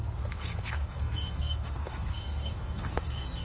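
Insects trilling in a steady, high-pitched chorus, with a few faint short peeps and light ticks and rustles of handling over a low rumble.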